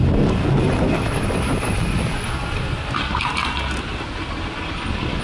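Wind buffeting the microphone of a camera on a moving e-bike, over steady road and traffic noise, with a strong gust at the start. A brief rattle of clicks comes a little past halfway.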